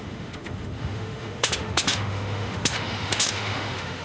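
Metal handcuffs being snapped and ratcheted shut on a wrist: a handful of sharp metallic clicks, from about one and a half seconds in to near the end.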